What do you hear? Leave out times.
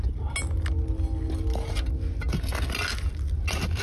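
A hand digging tool scraping through dirt around a buried bottle, with repeated sharp clinks and knocks where it strikes glass.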